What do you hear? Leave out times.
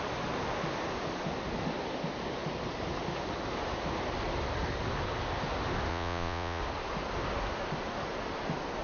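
Ocean surf washing onto a beach: a steady, even rush of waves that slowly swells and eases, with wind buffeting the microphone.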